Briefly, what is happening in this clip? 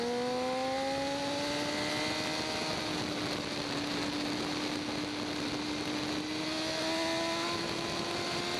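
2014 BMW S1000RR's inline-four engine heard from the bike at speed on a wet track. The revs rise, hold steady, ease back.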